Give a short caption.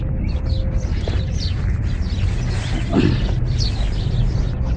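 Small birds chirping now and then over a steady low rumble.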